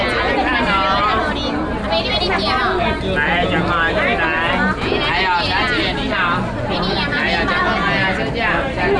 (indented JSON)
{
  "title": "Qingshui St., Tamsui Dist. - Traditional Market",
  "date": "2013-11-17 11:24:00",
  "description": "Walking through the traditional market, Market within a very narrow alley, Binaural recordings, Zoom H6+ Soundman OKM II",
  "latitude": "25.17",
  "longitude": "121.44",
  "altitude": "14",
  "timezone": "Asia/Taipei"
}